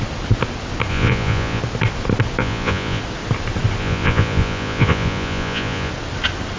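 Scattered short, sharp clicks and taps at irregular intervals, loudest between one and a half and two and a half seconds in, over a faint steady background.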